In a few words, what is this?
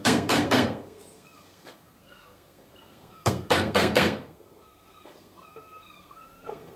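hammer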